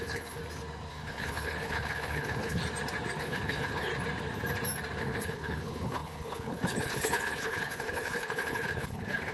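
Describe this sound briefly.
Small crawler bulldozer's diesel engine running, its note rising and falling as it pushes dirt.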